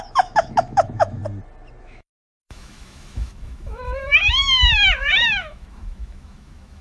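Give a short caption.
Domestic cats calling.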